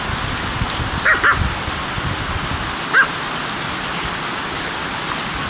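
Pomeranians barking: two quick high yips about a second in, then one more about two seconds later, over the steady rush of the river.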